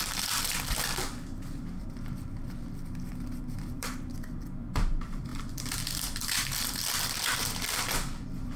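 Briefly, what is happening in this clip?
Hockey card pack wrappers being torn open and crinkled, with cards handled and tapped on the counter. There are scattered clicks and several longer bursts of crinkling.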